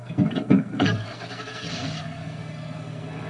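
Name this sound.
knocking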